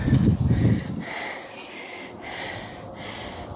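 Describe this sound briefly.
A person breathing hard in uneven bursts, with quieter pauses between them.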